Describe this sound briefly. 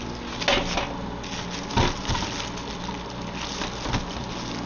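Food-preparation sounds: scattered light knocks, clinks and taps of utensils and dishes over a steady equipment hum.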